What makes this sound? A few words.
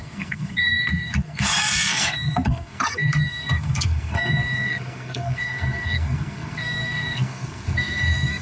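car warning chime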